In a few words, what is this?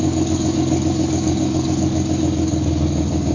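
tractor engine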